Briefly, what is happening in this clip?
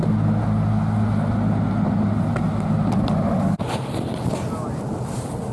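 An engine hums at a steady pitch.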